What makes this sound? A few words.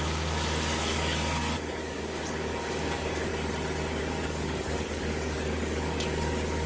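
tractor engine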